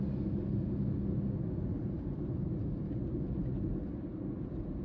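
Steady road and engine noise heard inside a moving car's cabin: a low rumble with an even hum underneath.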